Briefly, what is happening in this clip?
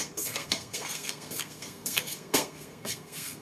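Sporadic soft clicks and rustles of bedding and slipper steps on a tiled floor as a man moves away and a pig-tailed macaque shifts on the bed, over a steady low hum.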